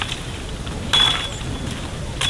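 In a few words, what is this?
fire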